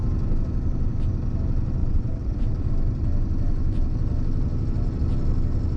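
Steady drone of a box truck's engine and tyre noise, heard inside the cab while driving.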